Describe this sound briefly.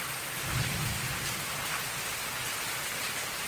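Steady heavy rain from a thunderstorm.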